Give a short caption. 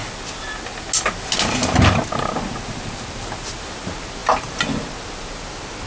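Clanks and knocks of an NSU Max 250 engine crankcase being turned over onto its side on a wooden workbench.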